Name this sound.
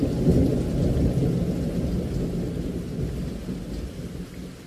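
thunderstorm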